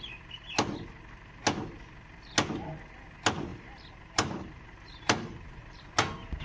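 Hammer blows striking the wooden beams of an old truck body as it is knocked apart, eight sharp strikes at an even pace of about one a second, each with a short ring.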